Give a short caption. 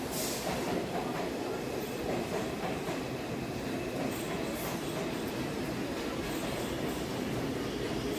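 New York City subway train of stainless-steel IRT cars pulling into the station.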